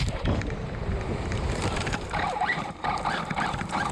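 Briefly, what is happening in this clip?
Arrma Outcast V2 RC truck's brushless motor and drivetrain whining, the pitch gliding up and down as the truck speeds up and slows, with its tyres churning beach sand and shell.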